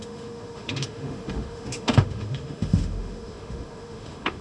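Scattered knocks and clicks of fishing gear and a landing net being handled on a boat, over a faint steady hum.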